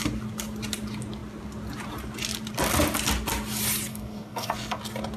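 Pages of a picture book being handled and turned, a papery rustling, busiest about three seconds in as a page is flipped over.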